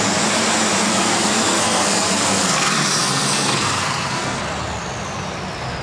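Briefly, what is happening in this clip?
Turbocharged super stock pulling tractor engine running flat out under load down the track.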